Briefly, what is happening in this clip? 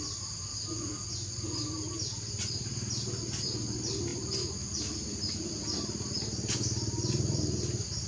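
Steady high-pitched drone of an insect chorus.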